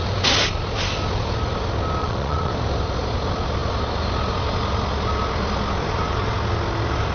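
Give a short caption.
Heavy diesel truck engine running steadily.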